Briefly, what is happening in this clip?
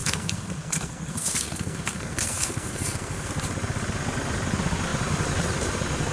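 An engine running steadily with a low, pulsing hum.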